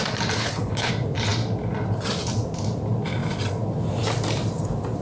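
Cardboard packaging being handled and set down on a wooden table: a series of short rustles and light scrapes, over a faint steady hum.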